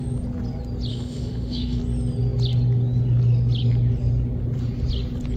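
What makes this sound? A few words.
bird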